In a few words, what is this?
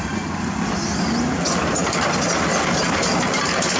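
truck engine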